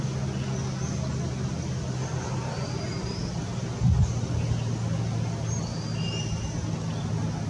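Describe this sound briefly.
A steady low engine hum runs throughout.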